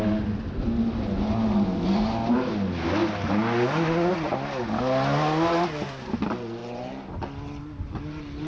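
Rally car engines at full throttle on a stage: a turbocharged Ford Sierra RS Cosworth revving hard, its note rising and dropping again and again through gear changes. Near the end a second rally car passes with a steadier engine note.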